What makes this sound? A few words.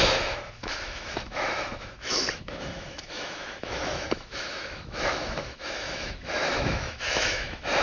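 breathing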